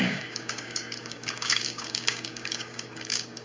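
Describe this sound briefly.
Foil-lined wrapper of a Pokémon TCG booster pack being torn open and crinkled by hand.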